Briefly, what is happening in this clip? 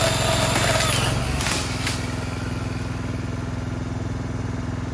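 Worx corded electric chainsaw motors (an 18-inch chainsaw and a 10-inch pole saw) cutting wood in five short bursts, each spinning up to a steady whine and winding down. A steady low hum continues between the bursts.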